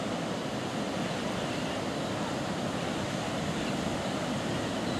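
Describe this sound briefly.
Pacific Ocean surf breaking and washing up a sandy beach, a steady rushing roar with no pauses.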